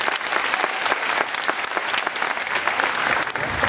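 Audience applauding with dense, steady clapping that thins out near the end.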